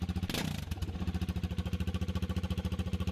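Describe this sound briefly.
Bajaj Dominar 400's single-cylinder engine started and idling loudly through a bare short header pipe, with the catalytic converter and silencer removed.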